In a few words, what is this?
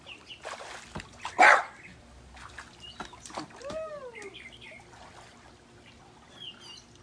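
dog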